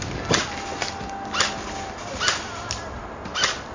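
Airsoft guns firing single shots: five sharp pops at uneven spacing, roughly one a second.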